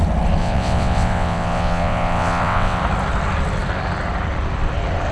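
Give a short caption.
Van's RV-6A light aircraft's piston engine and propeller droning on the landing approach and rollout.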